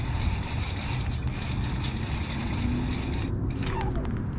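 Baitcasting reel cranked fast in a steady retrieve, its gears whirring, over a steady low rumble.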